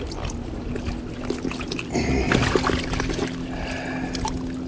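Water splashing and trickling as a catfish is handled and worked onto a fish stringer in shallow water, with small irregular splashes and drips and a faint steady hum underneath.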